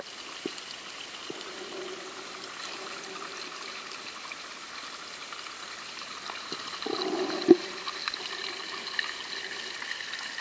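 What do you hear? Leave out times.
Underwater pond ambience picked up by a submerged camera: a steady watery hiss.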